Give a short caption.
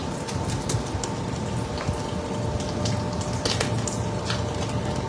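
Sea bream being cleaned with a knife on a stainless steel sink counter: wet squishing and scraping with a few sharp clicks of the blade, over a steady hum.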